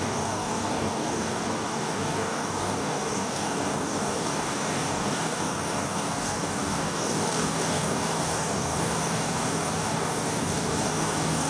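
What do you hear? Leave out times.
Volvo B6BLE single-deck bus's diesel engine running steadily, heard from inside the passenger saloon along with road and body noise.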